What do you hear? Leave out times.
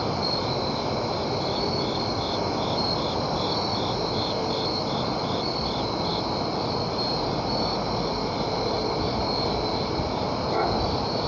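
Crickets chirping in a steady chorus.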